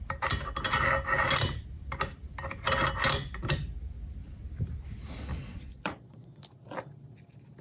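Galil rifle bolt being worked by hand in its receiver, steel on steel: a sharp click first, then a run of clicks and rubbing as the bolt is turned and slid, trying how the freshly filed locking lug cams into its seat. Fainter light ticks follow near the end.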